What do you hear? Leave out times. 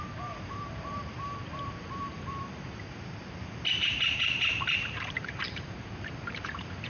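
Kingfisher nestlings calling from their nest burrow.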